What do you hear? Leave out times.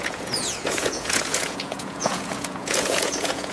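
Gloved hand digging into plastic bags of potting compost and scooping out soil: the bags crinkle and the soil rustles and scrapes in irregular bursts, with scattered sharp clicks.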